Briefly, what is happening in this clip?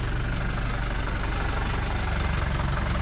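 Mahindra pickup truck's engine idling steadily after a cold start, running again after standing unused for years.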